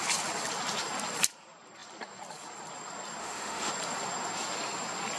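Steady outdoor background hiss with a faint, high, steady whine. About a second in, a sharp click cuts it off abruptly, and it slowly builds back up over the next few seconds.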